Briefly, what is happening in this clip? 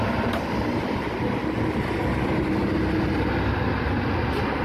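Gas brazing torch burning with a steady roar and a deep rumble underneath, as it heats the radiator's top tank for a repair.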